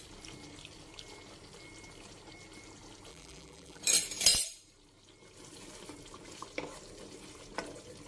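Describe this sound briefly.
A metal fork clinking and scraping against a nonstick pan while thick chicken curry is stirred: a handful of sharp clinks spread out, over a steady low background hiss.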